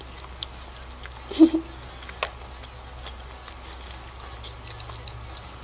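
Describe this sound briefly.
Chewing of kimbap (seaweed-wrapped rice roll with tuna and cucumber), with small wet mouth clicks over a steady low hum.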